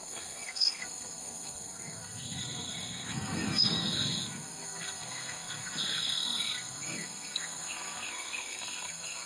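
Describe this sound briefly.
Outdoor woodland ambience: a steady high-pitched insect drone with birds chirping and calling throughout.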